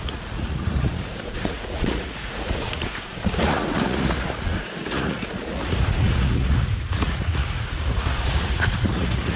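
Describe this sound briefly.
Wind rushing over a GoPro's microphone during a downhill ski run, with the hiss and scrape of skis on snow.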